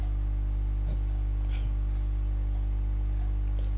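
A few faint computer mouse clicks, scattered irregularly, over a steady low hum.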